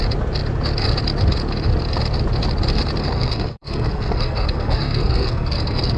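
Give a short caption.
Honda ADV150 scooter's single-cylinder engine running steadily under load as it climbs a rutted dirt trail, heard as a continuous low drone.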